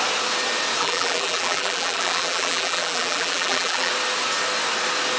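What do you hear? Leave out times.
2006 Busellato Jet 200 CNC router running: a loud, steady rushing noise of air and motors with several steady whining tones on top.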